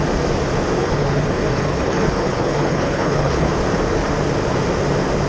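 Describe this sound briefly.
Jeep driving at a steady pace over a sandy dirt track: the engine runs evenly under its tyre and road noise, with no change in speed.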